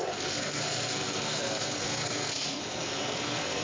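Clausing 6903 metal lathe starting up and running out of gear, its spindle and three-jaw chuck spinning through the variable speed drive. It comes on suddenly, then runs steadily, with a short sharp click about two and a half seconds in.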